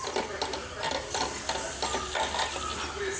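Irregular light clicks and knocks of hands handling metal parts on top of a freshly painted Tobatta M90 walking-tractor engine.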